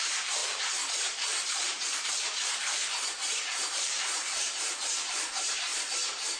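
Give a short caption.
Hand rubbing on a small metal sculpture figure to polish and re-shine it.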